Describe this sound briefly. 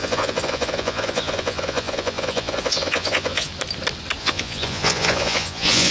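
Foal grazing: a quick run of crisp rips and clicks as it crops and chews grass.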